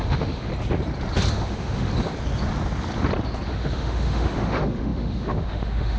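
A steady low rumble, with irregular crunching footsteps on a gravelly shore.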